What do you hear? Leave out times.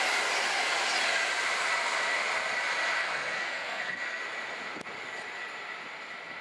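Virgin Pendolino electric train running through a station on a curve: a loud rush of wheel and rail noise with a high, steady squeal-like whine.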